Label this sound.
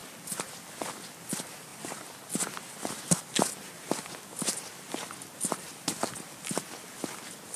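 footsteps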